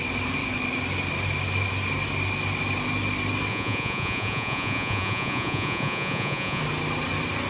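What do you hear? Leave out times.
Toyota Hilux turbodiesel engine working hard under load on a Dynapack hub dyno during a power run.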